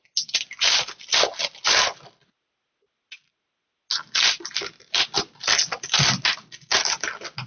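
Foil trading-card pack being torn open and crinkled by hand: two bouts of sharp crackling, the second starting about four seconds in after a short quiet gap.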